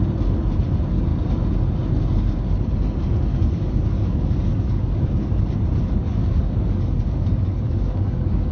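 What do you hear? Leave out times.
Airbus A321 cabin noise over the wing during the landing roll and turn-off, spoilers raised: a steady loud rumble from the engines and the wheels on the concrete, with faint steady engine tones above it.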